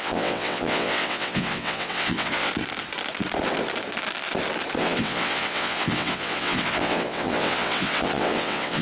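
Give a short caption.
Fireworks display.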